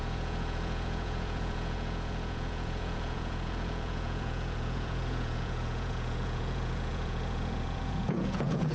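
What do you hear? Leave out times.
Kubota compact tractor's diesel engine running steadily as it drives with a loaded front bucket.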